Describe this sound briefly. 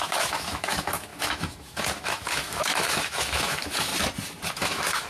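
Crinkling and clicking of plastic toy packaging handled and opened by hand.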